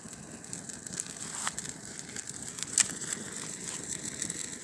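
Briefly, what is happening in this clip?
Bananas flambéing in an electric pan, the alcohol burning over the hot fruit: a steady hiss with scattered sharp pops.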